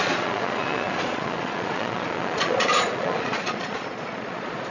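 Clatter of tableware over a steady background hiss: a sharp knock right at the start, then a quick run of clinks about two and a half seconds in.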